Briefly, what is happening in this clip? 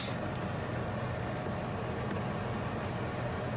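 Steady hum of a running kitchen appliance.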